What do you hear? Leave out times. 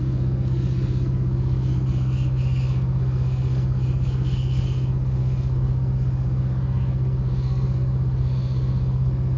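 A truck's diesel engine idling steadily with an even low hum.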